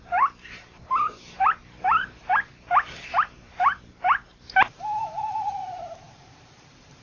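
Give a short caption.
Guinea pigs wheeking.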